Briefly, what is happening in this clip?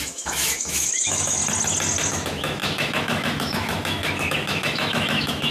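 Birds chirping.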